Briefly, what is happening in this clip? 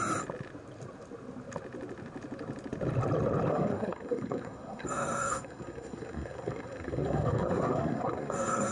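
Scuba diver breathing through a regulator underwater.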